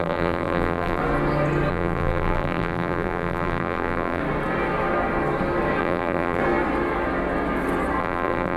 Walking around the square, Church bells, A lot of tourists, Footsteps
11 May, 11:53